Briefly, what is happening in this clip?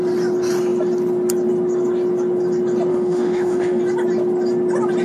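Bathroom exhaust fan running with a steady hum and one constant tone, with faint soft rustles and ticks of fingers twisting hair.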